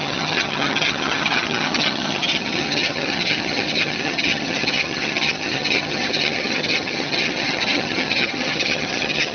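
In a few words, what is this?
machinery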